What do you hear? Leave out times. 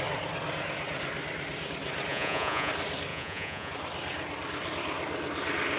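Diesel freight locomotives running with a steady, low engine drone.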